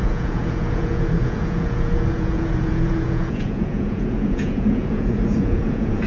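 Steady low rumble of a Boeing 787 airliner's cabin during pushback, with a steady hum that stops about three and a half seconds in. After that the cabin rumble carries on with a few light clicks.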